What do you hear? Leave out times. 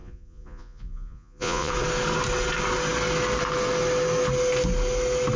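A few clinks and knocks.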